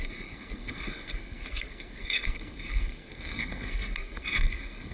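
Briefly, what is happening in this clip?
A climber's boots and gloved hands working into a steep snow slope: irregular crunches and knocks with short rustling swishes between.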